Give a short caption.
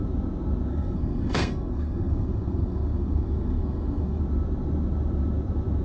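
Steady low hum of a stationary BLS RABe 515 double-deck electric multiple unit, its on-board equipment running while it stands at a platform.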